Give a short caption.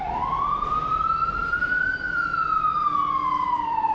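Emergency vehicle siren sounding a slow wail.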